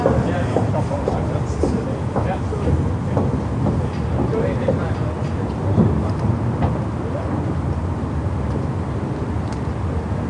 The pedestrian bridge beside the River Kennet, Reading, UK - bikes and walkers sounding the bridge
There is a wooden bridge crossing a small tributary that feeds into the River Kennet. The bridge and the path beside the water are pedestrianised but as this area's not far from the IDR, you can hear the rumble of traffic from the ring road. However, you can also hear the waterfowl on the river, and the different bicycles, shoes and voices of the folk who use the bridge. Recorded of an evening when it was quite sunny and convivial in town, using the onboard mics on Edirol R-09. I love the variety of different bicycle sounds and shoes, and the way the bridge booms whenever anyone rides over it and the mix of accents and voices in our town.